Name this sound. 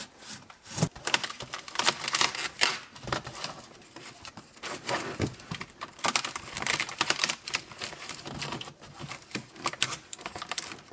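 foil tape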